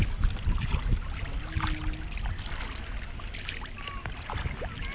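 Wind rumbling on the microphone over water splashing and lapping against a small boat moving on the sea.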